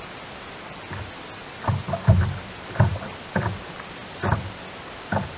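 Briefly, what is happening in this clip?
Small waves slapping against the hull of a sit-on-top kayak, an irregular run of short, dull knocks.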